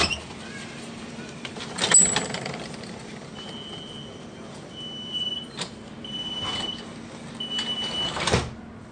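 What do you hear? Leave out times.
Doors of a DUEWAG B80D light-rail car closing at a stop: four warning beeps.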